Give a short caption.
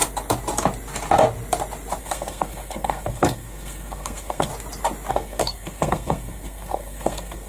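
Irregular light knocks and clicks of panels being handled and pressed into a wooden frame.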